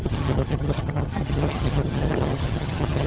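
Wind buffeting the microphone in an uneven, low rumble, over the general noise of a busy street crowd.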